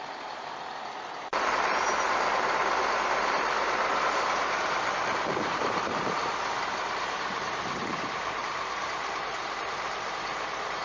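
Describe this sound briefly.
A 1991 International 4900 dump truck's DT466 inline-six diesel running at idle.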